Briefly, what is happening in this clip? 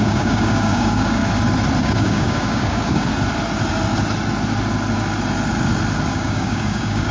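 Massey Ferguson 385 tractor's diesel engine running steadily under load as it pulls a cultivator through the soil, growing fainter as the tractor drives away.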